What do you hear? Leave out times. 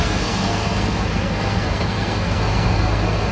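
A heavy vehicle's engine running steadily.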